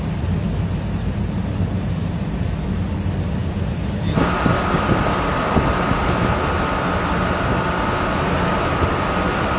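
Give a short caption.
Helicopter noise in cut-together stretches.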